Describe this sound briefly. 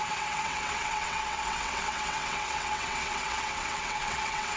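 Large vertical band sawmill running with a steady high whine over a hiss.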